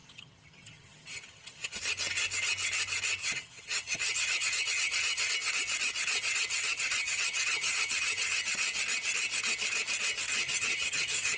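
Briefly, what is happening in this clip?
Bow saw cutting through a log in fast, steady back-and-forth strokes.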